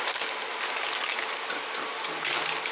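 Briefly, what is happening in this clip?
Crinkling and crackling of a metallic anti-static bag being handled and lifted off the desk with a motherboard on it, a busy run of sharp crackles with brief pauses.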